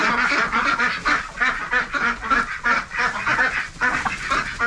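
A backyard flock of chickens and ducks calling over one another in the coop, a steady run of short calls several times a second.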